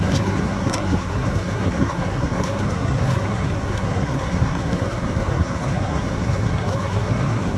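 A boat's engine running at a steady speed, a constant low hum with a few faint clicks over it.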